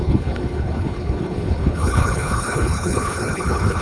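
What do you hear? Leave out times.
Metra bilevel commuter train on the BNSF line starting to pull out of the station, with a steady low rumble.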